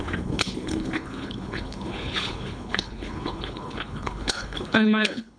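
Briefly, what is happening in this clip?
Close-up eating sounds: chewing, with a metal spoon scooping and clicking against a plate, over a low steady hum.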